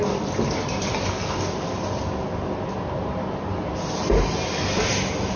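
Stew sauce being spooned and poured from the pot into a serving dish, a soft liquid sound that grows stronger about three and a half seconds in, with one sharp knock of the utensil against the pot shortly after.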